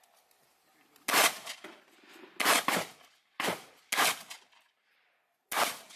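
Shotgun fired six times at an uneven pace, each shot a sharp report followed by a short echo.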